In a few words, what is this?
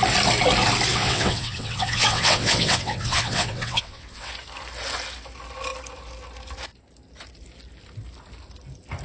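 tap water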